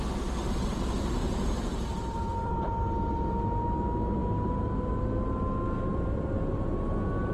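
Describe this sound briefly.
Airbus H125 (AS350 B3e) helicopter's Arriel 2D turboshaft engine and rotor running loudly and steadily.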